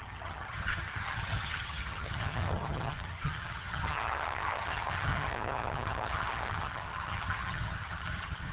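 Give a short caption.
Wind buffeting the microphone over water washing and lapping around exposed reef.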